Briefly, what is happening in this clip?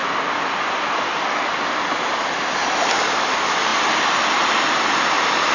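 Approaching Intercity train, its running noise growing slowly louder over steady road-traffic noise.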